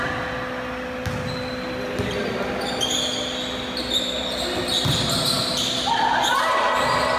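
Basketball being dribbled on a hard court, a few sharp bounces ringing in a large hall, with high sneaker squeaks in the middle and players shouting near the end.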